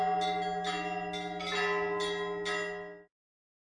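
Church bells ringing: a low bell hums steadily beneath a run of higher bell strikes, about two a second, and the peal cuts off abruptly about three seconds in.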